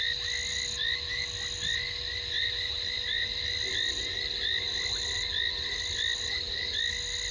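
Chorus of frogs calling at a waterhole at night: many short, rising chirps repeating evenly, about two a second, with a higher short note recurring about once a second.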